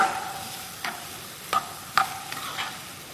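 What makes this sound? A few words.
stirring pot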